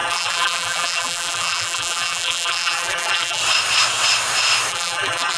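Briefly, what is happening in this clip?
Airbrush hissing steadily as it sprays a coat of hairspray over a plastic scale model, the chipping layer laid under a lighter top coat.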